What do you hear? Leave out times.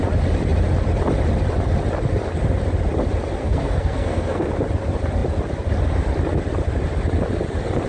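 Wind buffeting the microphone over a steady low rumble of boat engines and splashing water, heard from the deck of a moving boat.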